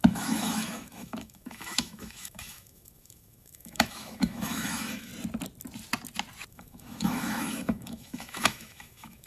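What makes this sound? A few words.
paper trimmer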